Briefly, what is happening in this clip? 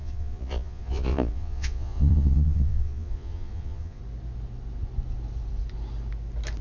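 Steady low hum with scattered sharp clicks and two dull thumps, the sounds of a wire stripper working on alarm cable and being handled.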